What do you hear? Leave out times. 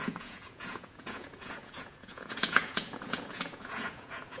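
Felt-tip marker scrubbing back and forth on a paper plate as stripes are coloured in: quiet, quick irregular scratchy strokes.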